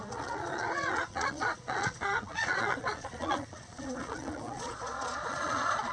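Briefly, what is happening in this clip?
A close flock of chickens clucking and calling over one another.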